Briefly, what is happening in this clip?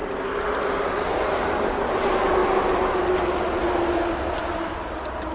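A passing engine.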